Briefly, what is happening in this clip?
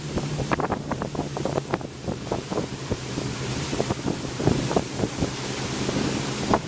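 Motorboat engine running steadily under way while towing a skier, its low hum mixed with the rush of water from the wake. Frequent wind gusts buffet the microphone.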